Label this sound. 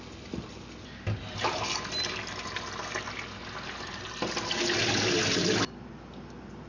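water tap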